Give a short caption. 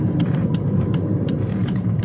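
A car driving, heard from inside the cabin: a steady low road and engine rumble that fades as the car slows down, with many small ticks and clicks throughout.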